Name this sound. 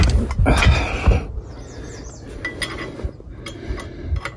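metal tools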